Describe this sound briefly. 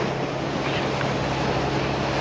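Motor boat running steadily under way: a constant low engine drone, with wind buffeting the microphone and water rushing past the hull.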